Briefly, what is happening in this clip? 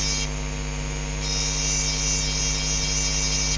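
Handheld rotary engraving drill running with a steady hum, its small ball-shaped burr grinding into the surface of a glass with a high scratchy hiss.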